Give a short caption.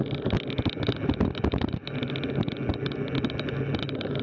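Knobby-tyred off-road bike ridden over a rough dirt trail: a steady running drone under frequent knocks and rattles from the ground.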